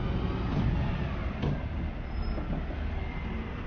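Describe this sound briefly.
Refuse collection truck (bin lorry) working at the kerb.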